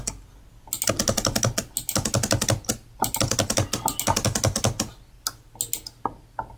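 Computer keyboard typing: two quick runs of keystrokes, then a few separate clicks near the end.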